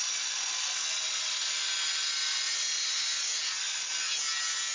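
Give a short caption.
Angle grinder with a cutting wheel cutting through the steel core support of a car, a loud, steady high-pitched grinding.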